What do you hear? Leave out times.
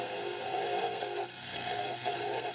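Wood lathe running steadily, spinning a wooden dart barrel, with hands sanding the spinning wood: a constant motor hum and whine under a high hiss.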